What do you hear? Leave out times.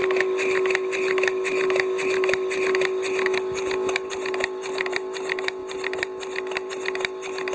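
Two-cylinder V-type steam engine of a 5-inch gauge Heisler model, running in reverse on compressed air at about 8 psi: a quick, even run of clicking exhaust puffs and rattling valve-gear linkage. Under it is a steady hum from the small spray compressor supplying the air.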